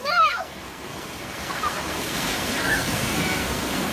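Ocean surf breaking and washing up a sandy beach, its noise swelling from about a second in and holding steady. Just after the start, a short high call rises and falls in pitch.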